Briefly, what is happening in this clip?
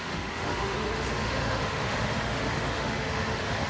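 Red Massey Ferguson tractor running a PTO-driven wood chipper, the engine working steadily under load as the chipper blows chips out of its chute.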